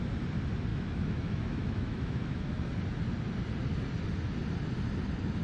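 Steady rushing outdoor noise with a heavy low rumble, unbroken and even throughout.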